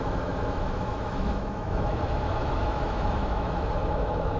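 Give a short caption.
A car driving through city streets.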